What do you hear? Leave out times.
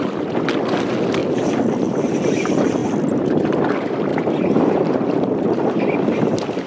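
Steady rushing wind noise on the microphone over open water.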